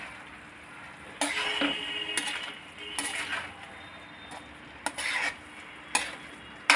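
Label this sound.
spatula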